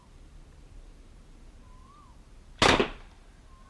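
A single loud shot from a homemade alcohol-fuelled PVC toy gun about three seconds in: one sharp crack that dies away within a fraction of a second.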